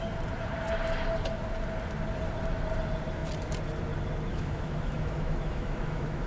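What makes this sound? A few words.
background hum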